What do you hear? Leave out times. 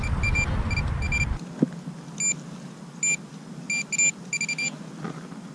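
Metal-detecting pinpointer beeping in short bursts as it is probed around a dug hole to locate a coin: a pair of beeps early.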